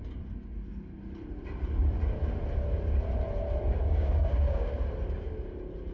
Ben Gulabin, Blairgowrie, UK - wild on Ben Gulabin
Alba / Scotland, United Kingdom, 11 June 2022